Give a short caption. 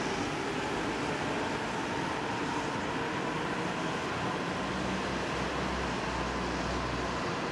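Steady rumble of an underground transit station, with the motor whine of buses moving through the tunnel gliding slowly up and down in pitch.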